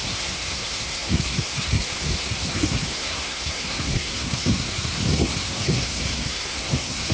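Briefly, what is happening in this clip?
Waterfall: falling water making a steady rushing hiss, with uneven low rumbling surges underneath.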